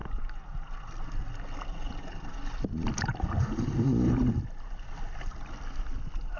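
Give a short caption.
Seawater sloshing and gurgling around a boat's stern, heard from a camera at the waterline.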